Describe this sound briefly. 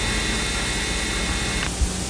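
Steady electrical hum with an even hiss from a VHS camcorder recording, broken by a few faint clicks.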